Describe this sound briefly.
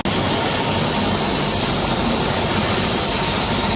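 Helicopter running close by.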